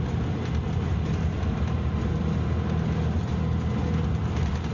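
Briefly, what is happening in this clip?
Mitsubishi Fuso Aero Star city bus running, its engine a steady low hum that changes little in pitch.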